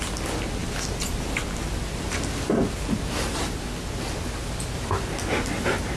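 Doodle mother dog panting while her three-week-old puppies nurse, with one short squeaky cry about two and a half seconds in.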